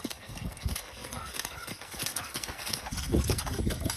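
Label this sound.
horse hooves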